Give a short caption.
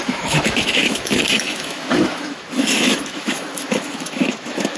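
Metal climbing gear — carabiners and cams racked on a harness — clinking and jangling irregularly as a climber moves up a crack.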